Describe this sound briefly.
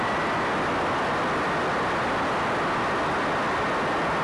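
Loud, steady rush of motor, propeller and airflow noise from a Ripslinger RC plane in flight, recorded by a camera riding on the plane, with a faint high whine on top.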